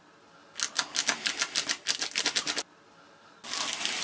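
Fast rattle of about twenty clicks over some two seconds as the loose flap on a Freewing A-6E foam RC jet wing is worked back and forth by hand: play at the flap's control horn. Plastic bag crinkling near the end.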